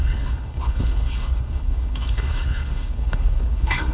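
Small clicks and rustles of a circuit board being handled and turned over on a workbench, over a steady low hum. Near the end comes a short metallic rattle and ring as a soldering iron is pulled out of its coiled-spring holder.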